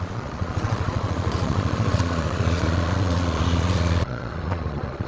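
Honda CB300F Twister's single-cylinder engine pulling away and accelerating, its pitch rising, then dropping suddenly about four seconds in.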